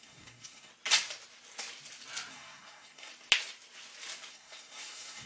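Tissue paper rustling and crinkling as packaging is pulled apart by hand. There is a loud crackle about a second in and a single sharp click about three and a half seconds in.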